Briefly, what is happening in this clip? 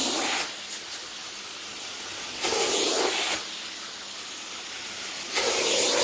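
Hot-water extraction upholstery tool on a fabric chair seat.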